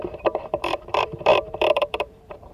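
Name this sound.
dove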